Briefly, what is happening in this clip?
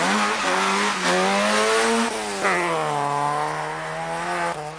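Rally car engines revved hard through a stage, the pitch repeatedly climbing under acceleration and dropping off on lifts and gear changes as cars come past one after another.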